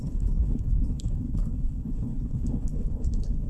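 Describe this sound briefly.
Campfire burning: a steady low rumble with many small, sharp crackles and pops scattered through it.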